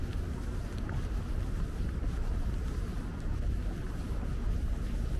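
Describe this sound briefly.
Steady low rumble of city street traffic mixed with wind buffeting the microphone.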